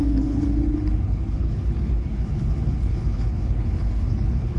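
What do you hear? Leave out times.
Cabin noise of an Airbus A220-300 landing, heard from a window seat: a steady, loud rumble of airflow and its Pratt & Whitney geared turbofan engines through final approach and the roll along the runway after touchdown.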